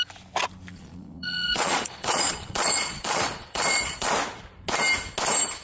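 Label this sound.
pistol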